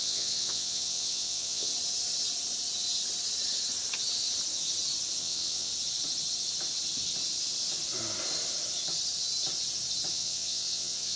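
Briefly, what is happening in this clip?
Steady, high-pitched chorus of night insects.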